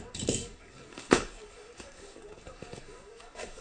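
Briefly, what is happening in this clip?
Light handling noises.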